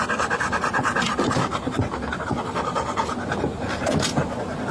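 Pit bull panting hard and fast, a dog shut in a truck in the heat, with a few sharp knocks scattered through.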